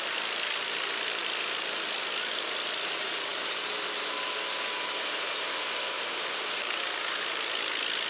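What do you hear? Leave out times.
Truck-mounted wood chipper running steadily under load, chipping brush and branches fed in by a crane grapple, its engine and cutter making one continuous loud noise.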